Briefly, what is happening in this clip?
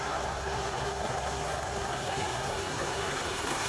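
Two English Electric Class 37 diesel locomotives double-heading a freight train up a steep incline under full power, their V12 engines thrashing.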